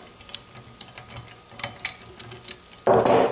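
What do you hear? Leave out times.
A 7/16 ratchet clicking in short runs as lock nuts are backed off an ice auger's blade bolts.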